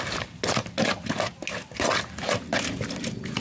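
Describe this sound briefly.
A stick stirring small wet fish in a plastic bowl: irregular sharp knocks and scrapes against the bowl with wet handling noise.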